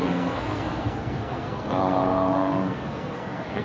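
Street traffic on a city street, a vehicle passing, with a steady held tone for about a second midway.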